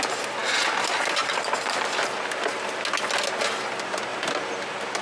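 Loose cable being fed in behind a dashboard, with light rustling and scattered small clicks and taps of wires and connectors against plastic dash parts.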